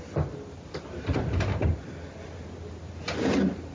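Someone rummaging in an open drawer of a chest of drawers: a knock about half a second in, a run of clattering handling noise, then a louder drawer noise near the end.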